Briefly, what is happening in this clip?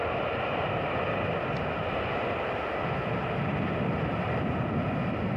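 Royal Scot 46100, a three-cylinder 4-6-0 steam locomotive, working hard at speed with a train; its exhaust is a steady rushing noise.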